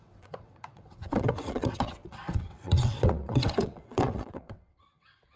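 A close, irregular series of knocks and rustling that builds to several loud thumps in the middle and stops about four and a half seconds in, leaving a faint low hum.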